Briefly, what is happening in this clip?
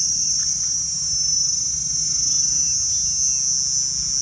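Steady, high-pitched buzzing chorus of insects, with a low rumble underneath.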